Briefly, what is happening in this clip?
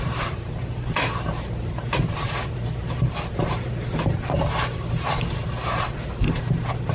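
Hands kneading soft bread dough in a glass bowl.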